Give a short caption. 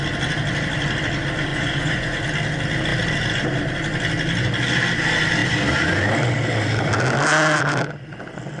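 Vehicle engine running steadily while stopped.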